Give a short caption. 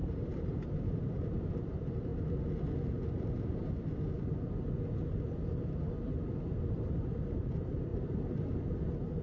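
Airbus A320 cabin noise in flight: a steady low rumble of the engines and air streaming past the fuselage, with a faint steady tone above it.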